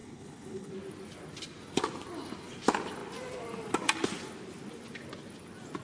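Tennis ball struck by rackets in a short hard-court rally: a sharp hit about one and a half seconds in, the loudest hit about a second later, then two more quick hits or bounces around three and a half seconds in, over a faint crowd murmur.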